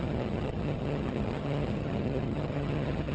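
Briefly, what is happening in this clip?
Triumph Speed Triple's 1050 cc inline three-cylinder engine running at a steady cruise, under the rush of wind and road noise. The engine pitch holds even throughout, with no revving or gear changes.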